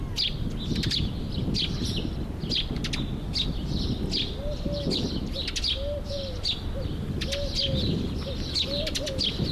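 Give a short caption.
Small birds chirping outdoors.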